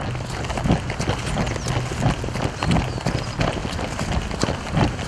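Footsteps of a person hurrying across grass, steady thuds about twice a second over a constant rustling hiss.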